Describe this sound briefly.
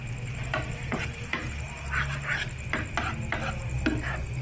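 Wooden spatula stirring food in a non-stick frying pan.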